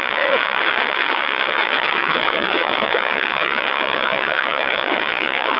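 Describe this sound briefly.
Small stream running over rocks in a little cascade, a steady rush of water.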